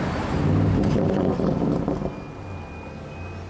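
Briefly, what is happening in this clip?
Car engines on a city street as cars drive past one after another.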